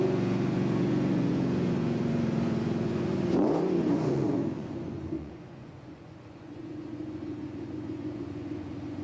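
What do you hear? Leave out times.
Nissan Titan's 5.6-litre V8 running through a Dynomax cat-back exhaust with Ultra Flo muffler and Nismo headers.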